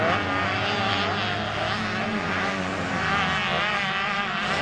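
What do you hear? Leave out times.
Several motocross bikes racing together, their engines revving up and down over one another as riders work the throttle around the track.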